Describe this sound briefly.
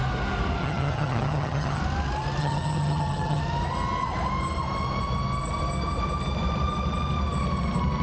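Several fire apparatus sirens wailing at once, overlapping and gliding slowly up and down in pitch, one winding down in a long fall, over the rumble of the passing trucks' engines.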